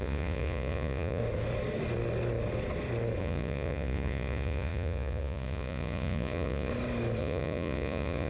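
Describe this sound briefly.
Sand rail engine running low and steady.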